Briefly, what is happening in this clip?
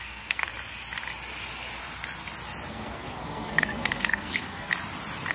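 Aerosol spray paint can hissing in long bursts of spraying, broken by several short pauses.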